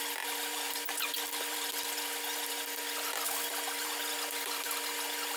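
Tie-dye being squeezed from squeeze bottles onto damp cotton towels and the wet fabric pressed by hand: faint liquid pouring and dabbing with a few soft taps, over a steady hum.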